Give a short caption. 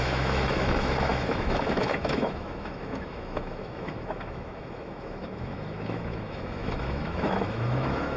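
Suzuki Jimny engine heard from inside the cabin as it drives over rough off-road ground, its revs rising and falling in two pushes under load. Sharp knocks and rattles from the vehicle jolting.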